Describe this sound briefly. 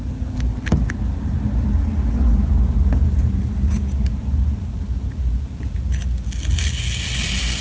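Kinetic sand being worked with metal tools in a plastic tub.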